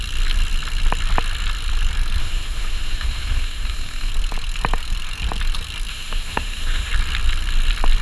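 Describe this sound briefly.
Mountain bike riding fast down a dirt trail, with wind rumbling on the microphone and tyre noise over the ground. Scattered rattles and knocks come from the bike over bumps.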